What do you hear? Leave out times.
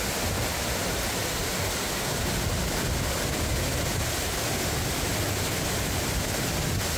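Waterfall and the swollen, muddy stream below it rushing steadily: an even, unbroken noise of heavy water flow.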